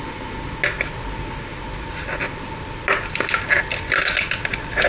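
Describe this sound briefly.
Hands handling a plastic spork, with small clicks and scratchy rustles.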